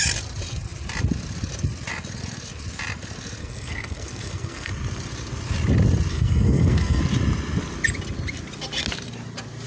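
Low, rough wind rumble on the microphone of a moving handheld phone, with scattered small clicks and rattles of handling. The rumble swells loudest about five to seven seconds in.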